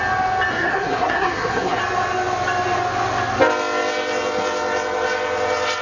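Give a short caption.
CN freight train's diesel locomotives sounding the horn several times as they approach and pass.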